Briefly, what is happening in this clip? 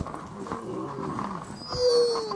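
Harnessed sled dogs howling: about five loud drawn-out calls, each sliding down in pitch.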